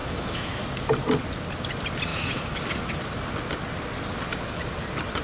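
Small songbirds giving faint, short high chips over a steady low rumble, with two quick soft knocks about a second in.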